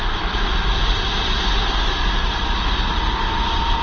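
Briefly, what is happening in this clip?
Go-kart engine running hard under racing load, its pitch rising and falling as the kart slows and speeds up through corners. Heavy wind rumble on the helmet-mounted microphone lies under it.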